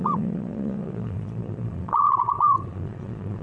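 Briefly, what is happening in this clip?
Local zebra dove (perkutut) cooing.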